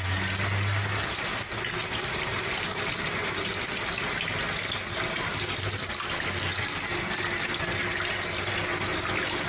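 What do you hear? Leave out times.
Kitchen tap running steadily into a plastic tub of raw chicken pieces in a stainless steel sink, the water splashing and trickling as the chicken is rinsed and rubbed by hand.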